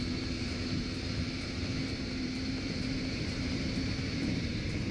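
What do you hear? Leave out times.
Honda CBR125's small single-cylinder four-stroke engine running steadily at high speed.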